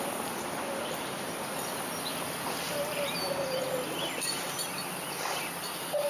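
Outdoor ambience: a steady hiss with a few short bird chirps and faint thin wavering tones, and a few soft clicks near the end.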